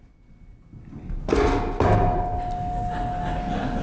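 Handling clatter and a sharp knock at the lectern, then a single steady ringing tone through the public-address system for nearly two seconds that cuts off just before the end: microphone feedback.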